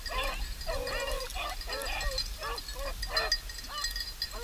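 Beagles baying on a rabbit chase, a quick run of short bawls and yelps, faint and overlapping.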